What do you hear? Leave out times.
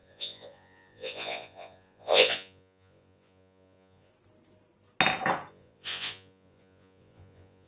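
Ice cubes being added to a glass tumbler, clinking against the glass in a series of separate sharp clinks.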